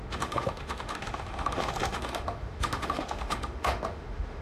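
Typing on a computer keyboard: two runs of quick keystrokes with a short pause between them.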